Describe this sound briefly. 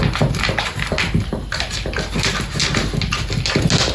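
Pug eating from a food bowl on the floor.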